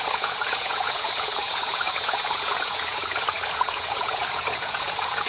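Running water of a small stream, a steady trickling hiss.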